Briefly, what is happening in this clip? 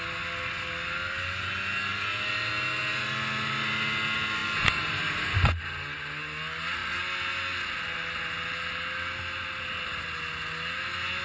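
Snowmobile engine running steadily along a trail, its pitch drifting up and down with speed.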